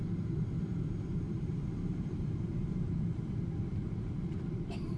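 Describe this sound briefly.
Airliner cabin noise during the descent to landing: a steady, low rumble of engines and airflow heard from a window seat.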